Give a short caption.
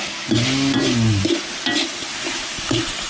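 Meat stir-frying in a large aluminium wok: a steady sizzle, with a metal ladle scraping and knocking against the pan many times as it turns the food.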